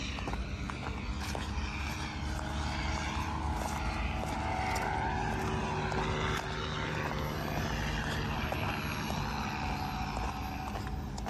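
Small model jet turbine still running on the ground after a crash, a steady whine that holds its pitch throughout.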